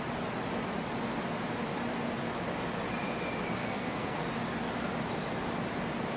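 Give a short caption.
Shinkansen bullet train running past a station platform: a steady, loud rushing of wheels and air, with a faint low hum that comes and goes.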